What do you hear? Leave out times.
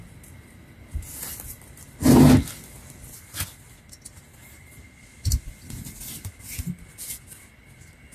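Soft rustling and handling of lacing tape and wire leads being tied around a rewound motor stator's copper coils.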